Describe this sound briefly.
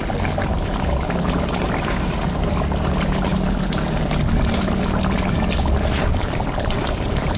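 Chicken curry gravy bubbling and sizzling in an open metal wok.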